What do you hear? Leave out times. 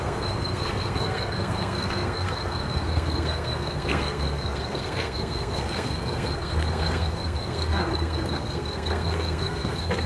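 Crickets chirping in a steady, high, pulsing trill, with a few scattered knocks of sparring weapons striking shield and armour.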